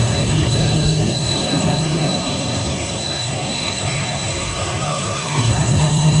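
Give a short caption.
Small electric RC helicopter with a scale Bell 212 body, motor and rotor running with a steady high whine as it lifts off and hovers.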